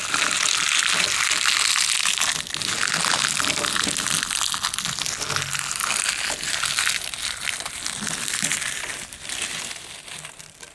Sound effects > Natural elements and explosions
leavvves Recorded with zoom H2n, edited with RX
leaves, autumn, effect, forest